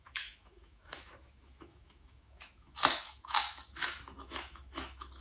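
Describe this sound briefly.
A person chewing and biting food up close, with sharp crunches of crisp raw vegetables.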